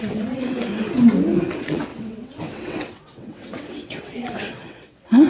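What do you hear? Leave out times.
Low, indistinct voices talking.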